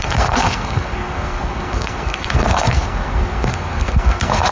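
Clear plastic sleeve pages of a trading-card binder crinkling and tapping faintly as a hand slides over the cards and turns a page, in a few short scattered rustles.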